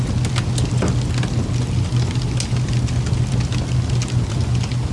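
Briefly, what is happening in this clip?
A steady ambient sleep-soundscape bed.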